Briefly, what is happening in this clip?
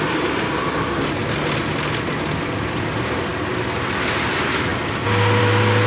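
Engine and road noise heard from inside a moving car, loud and steady, with the engine note shifting in pitch a few times.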